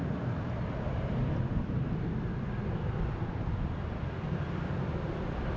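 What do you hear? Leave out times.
Jet airliner engines running loudly over a broad rushing noise.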